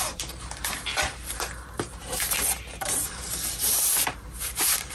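A paper planner being worked into its cover: rustling of pages and cover with scattered light taps and clicks, and a longer rustle about four seconds in.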